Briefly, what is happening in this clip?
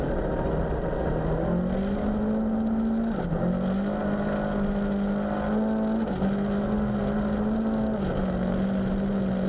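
Volvo 940 rally car's engine heard from inside the cabin: idling steadily.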